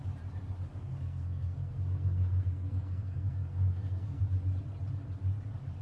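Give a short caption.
Outboard engine of a Jeanneau NC795 cabin boat running underway, a steady low rumble with a light rushing of wind and water.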